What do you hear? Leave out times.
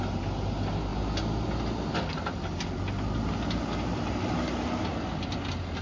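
JCB 3DX backhoe loaders' diesel engines running under working load, the revs rising and falling repeatedly as they lift and move rubble. Scattered sharp knocks of broken stone against the steel buckets come through over the engine sound.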